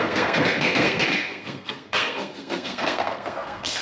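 Plastic push-fit water pipe being handled, knocking and scraping against a stainless steel sink in a dense clatter, with a short sharp knock near the end.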